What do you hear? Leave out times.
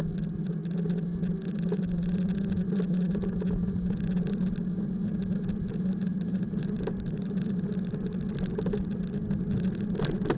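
Riding noise from a moving bike: a steady motor drone over road rumble.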